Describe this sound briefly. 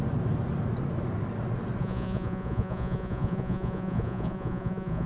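Steady low road and engine noise of a car cruising on a motorway, heard from inside the cabin.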